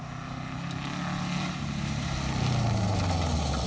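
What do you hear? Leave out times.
Rally cars' engines at high revs on a dirt stage, heard in separate cuts. A held, wavering engine note comes first.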